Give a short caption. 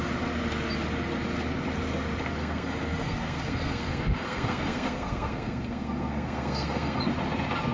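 Bulldozer's diesel engine running steadily under load with a continuous metallic clatter.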